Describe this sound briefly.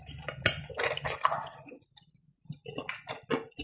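Close-miked chewing of breaded fried cheese: sticky, wet mouth sounds and smacks with crisp crunches of the crumb crust, in an irregular stream.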